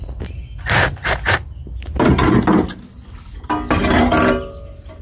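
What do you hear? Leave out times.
Aftermarket cold air intake being loosened and pulled off the engine: a string of short scraping and rubbing bursts as the clamp is undone and the metal tube and rubber coupler are worked free.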